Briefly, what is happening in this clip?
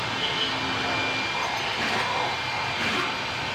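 Steady background hum of vehicles.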